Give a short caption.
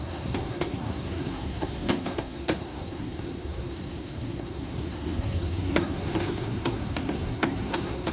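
Steel spatula scraping and tapping on a large flat metal tawa griddle while liver sizzles on it.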